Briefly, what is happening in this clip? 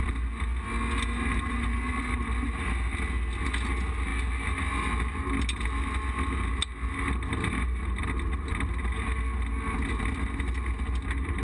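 Rally car engine driven hard on a special stage, heard from inside the stripped cockpit: the revs climb and fall with the gear changes over a heavy, steady rumble of road and cabin noise.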